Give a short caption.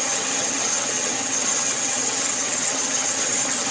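Clausing metal lathe running at about 800 RPM while its tool, hand-fed on the compound rest, turns a taper on the spinning workpiece in an interrupted cut.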